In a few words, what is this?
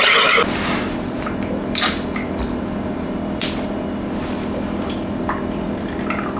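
food preparation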